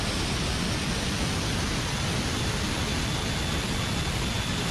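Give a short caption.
Steady wind rush and road roar from a car travelling at high speed, with the engine note mostly buried under it.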